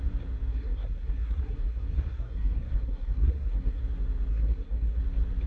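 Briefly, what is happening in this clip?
Off-road vehicle driving on sand, heard through a hood-mounted camera with heavy wind rumble on the microphone.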